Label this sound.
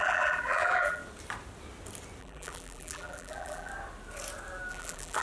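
rooster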